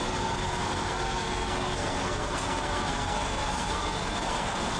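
A steady droning hum with hiss, with a few faint ticks in the middle.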